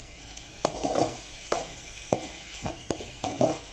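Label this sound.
spatula stirring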